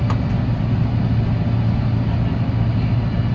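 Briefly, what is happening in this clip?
Steady cabin noise of an Airbus A350-1000 descending on approach: a low rumble of airflow and its Rolls-Royce Trent XWB-97 engines, with a faint engine tone drifting slowly in pitch.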